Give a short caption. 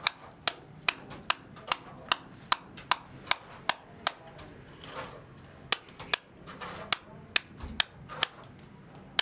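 Hand hammer chipping at a concrete floor.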